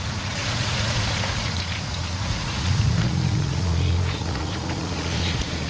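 Rainwater swirling down a whirlpool into a culvert: a steady rush of draining water with small splashes and gurgles. Under it runs a low hum that fills out into a fuller drone from about two and a half seconds in until shortly before the end.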